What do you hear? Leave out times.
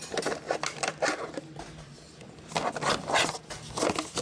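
Clear plastic blister pack and its cardboard backing being pried and torn open by hand to free a die-cast toy monster truck.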